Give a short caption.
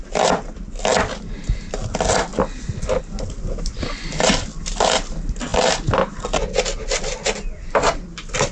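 Knife chopping food on a cutting board.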